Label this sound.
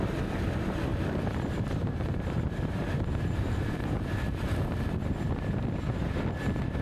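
motor scooter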